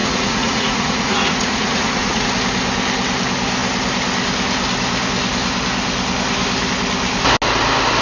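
A fishing boat's engine running at a steady cruising drone, with the rush of sea water along the hull. A short sharp break a little past seven seconds in, after which the drone carries on.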